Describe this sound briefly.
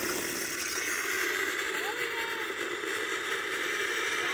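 Ground bloom flower spinner firework burning inside a carved pumpkin.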